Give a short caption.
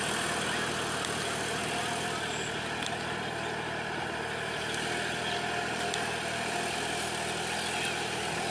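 Kubota tractors' diesel engines running steadily under load while ploughing a flooded rice field, a continuous even drone.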